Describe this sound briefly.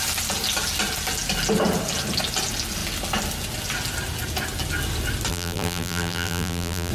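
Minced shallots sizzling as they fry in a small pan, a steady hiss with fine crackling, stirred with wooden chopsticks.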